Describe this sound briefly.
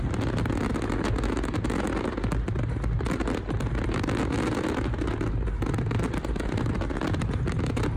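Aerial fireworks display: a dense, rapid volley of shell bursts and crackle, bangs following one another with hardly a gap.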